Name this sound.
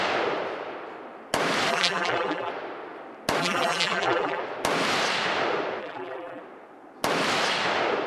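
gunshot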